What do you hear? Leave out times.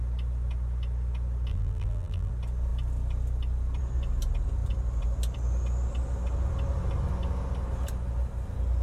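Volvo VNL860 semi truck's diesel engine running in the cab as the truck pulls away from a stop and picks up speed.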